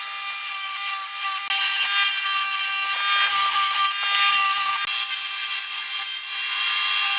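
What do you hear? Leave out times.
A bandsaw running and cutting through a wooden block: a steady whine with hiss.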